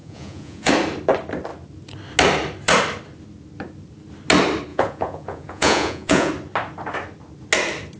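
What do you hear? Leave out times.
Mallet striking the handle of a bench chisel, chopping down into soft pine and splitting off the waste. About two dozen sharp knocks come in uneven clusters.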